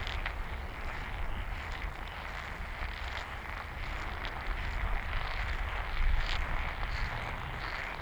Valparaíso, Chile - Pond with clams
Valparaíso, Valparaíso Region, Chile, 29 November 2013, 11:00